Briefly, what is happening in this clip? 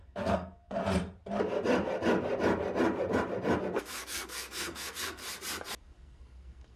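A hand rasp scraping along a wooden acacia axe handle: three separate strokes.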